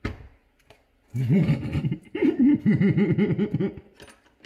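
A man laughing hard in two long runs of rapid, pitched ha-ha pulses, about five or six a second, starting about a second in.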